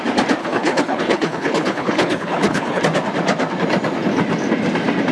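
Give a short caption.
Steam locomotive working hard on a freight train, its exhaust chuffing, with the wagon wheels clattering over the rail joints.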